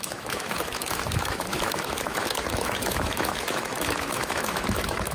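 Crowd applauding: a dense, irregular patter of hand claps.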